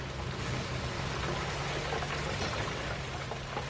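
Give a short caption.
Heavy earthmoving machinery working: diesel engines running steadily.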